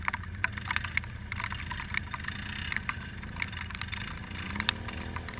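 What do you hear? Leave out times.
Quad-bike engines in a mud hole: a low steady idle throughout.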